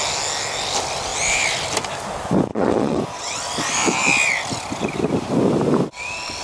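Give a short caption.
Electric motor and propeller of a HobbyZone Super Cub RC plane whining in flight, its pitch sliding up and down with throttle and distance. The sound comes in a run of short clips joined by abrupt cuts.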